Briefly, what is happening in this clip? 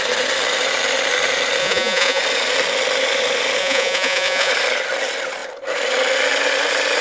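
Small electric food chopper running, its blade chopping half an onion.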